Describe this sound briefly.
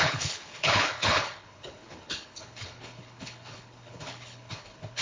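A metal baking sheet of cookies is set down on the counter and the wall-oven door is shut.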